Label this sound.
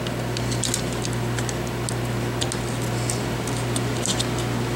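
mouse parts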